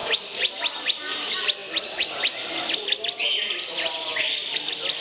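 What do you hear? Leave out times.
Caged songbirds singing.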